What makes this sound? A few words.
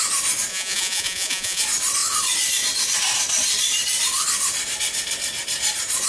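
knife sharpener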